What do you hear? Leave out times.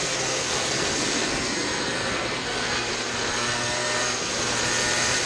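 Kid kart's small engine running at low, fairly steady revs as the kart rolls slowly, its pitch shifting slightly a few times, under a steady rush of wind noise on the onboard microphone.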